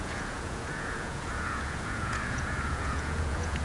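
A bird calling several times in harsh, rough calls, over a steady low rumble.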